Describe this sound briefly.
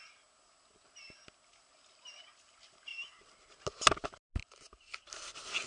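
Pool water sloshing and splashing around a camera in an underwater housing as it goes in and out of the water.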